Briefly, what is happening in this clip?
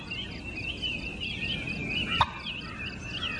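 Domestic turkeys gobbling and calling.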